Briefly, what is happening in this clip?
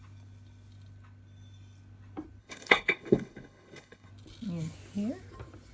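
Porridge oats being added to a large earthenware mixing bowl.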